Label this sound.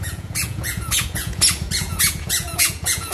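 motorcycle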